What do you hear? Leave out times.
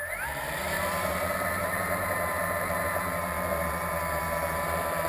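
Blade 350QX quadcopter's brushless motors, heard from its onboard camera. They first spin at a steady idle on the ground.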